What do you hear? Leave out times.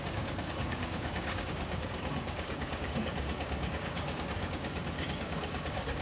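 Portable concrete mixer with a lift hoist, its engine running steadily.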